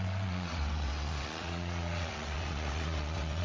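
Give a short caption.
Sonalika compact tractor's diesel engine revving and changing speed.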